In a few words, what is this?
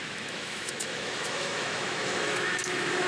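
power tool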